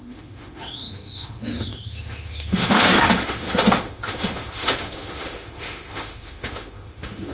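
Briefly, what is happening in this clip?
Handling noises.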